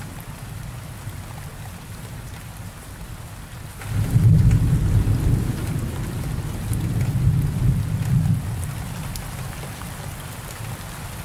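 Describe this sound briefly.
Steady rain with two low rolls of thunder.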